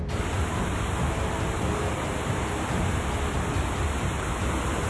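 Fast-flowing flash-flood water rushing through a street, a loud, steady rush.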